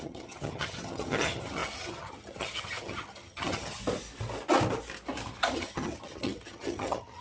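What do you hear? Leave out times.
Irregular rubbing, scraping and clicking of a plastic RC toy excavator being lifted out of its polystyrene foam packaging and handled on a table.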